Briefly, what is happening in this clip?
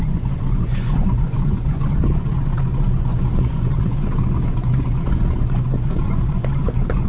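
Rinker Captiva 21-foot boat's stern-drive engine running steadily while under way, a constant low hum.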